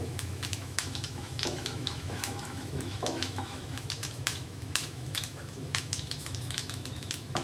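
Tempering of dried red chillies and lentils and seeds frying in ghee in a nonstick pan, stirred with a wooden spatula: irregular sharp clicks and crackles over a low steady hum.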